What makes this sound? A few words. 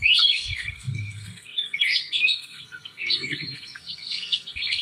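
birds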